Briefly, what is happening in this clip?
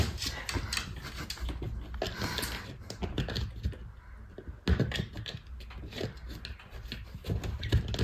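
Siamese cat pawing and clawing at the kickboard under a kitchen cabinet: an irregular run of clicks, scrapes and light knocks.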